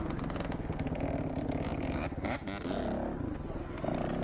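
Yamaha WR450F's single-cylinder four-stroke engine running, the revs dropping briefly and picking up again about halfway through.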